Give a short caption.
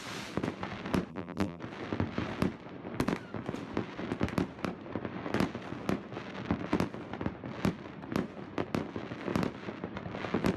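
Many fireworks going off at once across a town: a dense, continuous string of bangs and pops from bursting rockets and aerial shells, with spells of crackling hiss.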